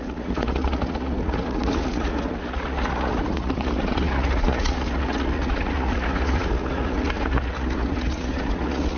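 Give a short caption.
Mountain bike rolling fast down a dirt flow trail: tyre noise and rattling and clicking of the bike over rough ground, with a heavy low rumble of wind on the microphone.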